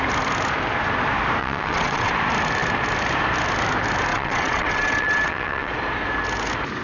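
Boeing 747 freighter's jet engines running as it taxis, a steady high whine over the roar of heavy motorway traffic passing below. About six seconds in, the low rumble drops away and the sound thins.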